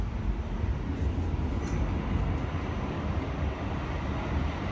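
Interior running noise of an R46 subway car in motion: a steady, loud low rumble of the train on the track.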